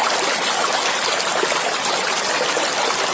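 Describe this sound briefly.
Stream water running steadily.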